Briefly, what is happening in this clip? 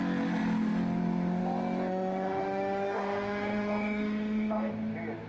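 Four-cylinder Renault Clio Cup race cars accelerating hard past one after another on a hillclimb, the engine note climbing and dropping back at each upshift.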